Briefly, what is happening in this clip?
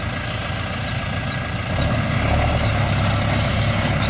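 Engine running steadily.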